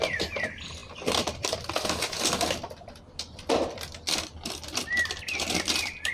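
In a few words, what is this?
plastic packaging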